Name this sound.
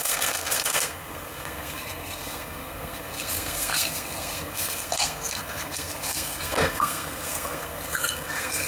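plastic packaging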